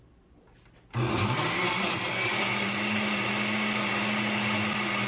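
Countertop blender with a glass jar switching on about a second in, its motor quickly spinning up to speed and then running steadily as it blends a thick banana and peanut-butter protein shake.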